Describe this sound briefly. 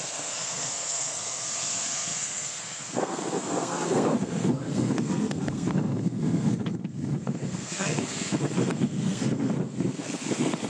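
Ocean surf washing steadily.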